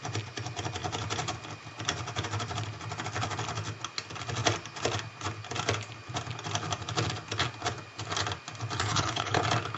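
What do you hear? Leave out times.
Rapid, irregular clicking and scraping of a rake pick worked in and out of a six-pin Mila euro cylinder lock, raking the pins along the bottom of the keyway.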